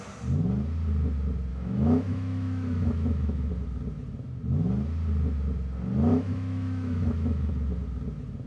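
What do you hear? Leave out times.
Ford F-150's 5.0L Coyote V8 revved at a standstill: a series of short throttle blips.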